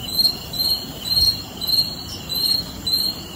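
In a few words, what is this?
cricket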